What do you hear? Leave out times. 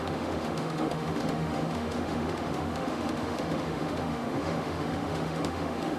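1920s Otis elevator car travelling between floors.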